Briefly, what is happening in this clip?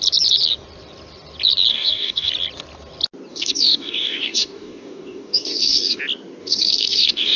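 Bimaculated lark singing: a long run of short, high, chirping phrases with brief pauses between them.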